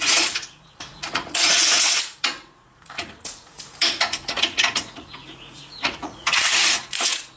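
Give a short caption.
Cordless impact wrench hammering in about eight short bursts, loosening the 15 mm bolts that hold the factory sway bar to its frame bracket. Lighter metallic clicks and knocks come between the bursts.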